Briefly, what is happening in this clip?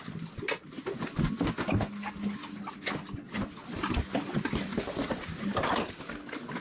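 Horses shifting in a stable aisle: scattered knocks of hooves on the concrete floor and clinks of halters and lead ropes.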